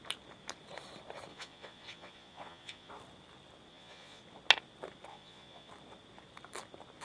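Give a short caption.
Close-miked eating of raw green chillies and fried onion fritters (piyaju): crisp crunching bites and chewing, opening with a quick run of small crunches.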